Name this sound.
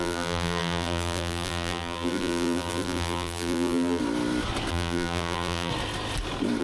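dirt bike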